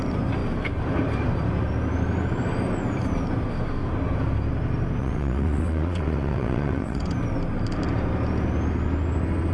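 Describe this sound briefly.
Heavy truck engine running steadily, heard from inside the cab, with a high whine that climbs in pitch and drops back several times.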